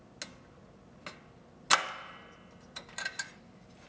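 Sharp metallic clicks and clinks as the hood release cable is worked free of the 2004 Chevy Silverado's hood latch with a pick, with one louder clink about one and a half seconds in that rings briefly and a quick run of small clicks after it.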